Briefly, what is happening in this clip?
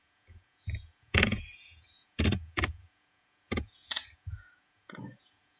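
Computer mouse clicking at an irregular pace with low thumps against the desk, about a dozen short clicks and knocks, a few of them sharper and louder.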